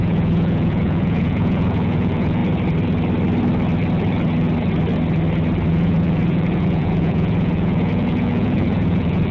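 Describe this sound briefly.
Cessna 150's four-cylinder Continental O-200 engine and propeller droning steadily at climb power, heard from inside the cabin while climbing out after takeoff.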